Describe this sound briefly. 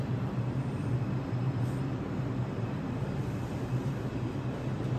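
A New York City subway train of R142-series cars pulls out and accelerates away: a steady low motor hum over rumbling wheels.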